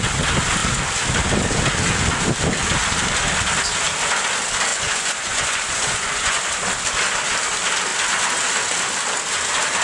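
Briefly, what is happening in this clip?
Severe hail and rain pelting a courtyard floor and a metal sheet lying on it: a dense, steady patter of hailstones ticking and bouncing.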